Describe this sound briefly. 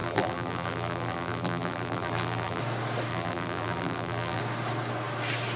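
Scattered light taps and a brief scrape from a headliner board being pushed and shifted against the truck cab's roof, over a steady low hum.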